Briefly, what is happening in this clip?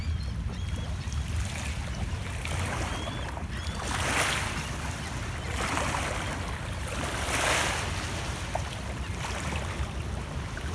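Small waves of Lake Ontario lapping and washing against shoreline rocks.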